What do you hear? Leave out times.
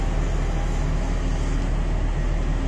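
Heavy diesel engines of a Volvo EC950E crawler excavator and a waiting Belaz haul truck running steadily, loud and low, while the excavator swings and loads.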